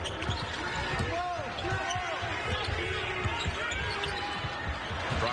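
Basketball being dribbled and sneakers squeaking in short, repeated chirps on a hardwood court, over a steady arena crowd murmur.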